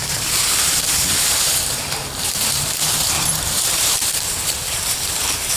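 Dry fallen leaves and grass rustling and crackling in bursts as a big dog rolls and wriggles on its back on them, starting about half a second in. A steady low rumble runs underneath.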